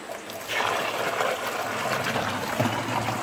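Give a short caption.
Water poured from a gourd bowl through a funnel into a plastic water jug, splashing and trickling in two pours with a short pause between.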